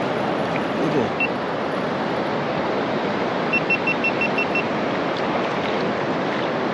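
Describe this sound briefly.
Surf washing on the beach with wind buffeting the microphone. Short high beeps cut through.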